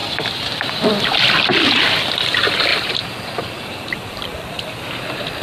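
Water splashing, with a few sharp knocks in the first two seconds, the loudest about one and a half seconds in; after that only a low hiss.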